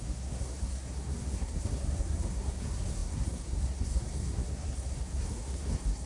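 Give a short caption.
Heavy wind rush on the microphone of a motorcycle at highway speed, over the BMW R 1250 GSA's boxer-twin engine.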